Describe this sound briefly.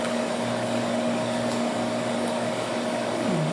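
Steady hum of a running Xerox Alto computer, its cooling fans and spinning disk drive.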